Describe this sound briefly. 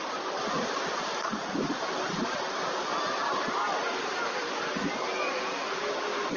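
Steady wind rushing on the microphone over distant shouts and voices of cricket players.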